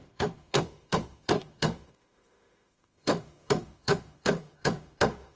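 Hammer blows on metal, each ringing briefly: about six even strikes, a little under three a second, then a pause of over a second, then six more at the same pace.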